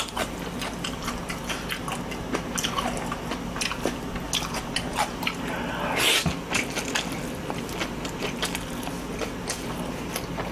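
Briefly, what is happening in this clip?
Close-miked mouth sounds of a person eating cold mixed noodles: chewing, wet lip smacks and clicks, and a few longer slurps of noodles being sucked in.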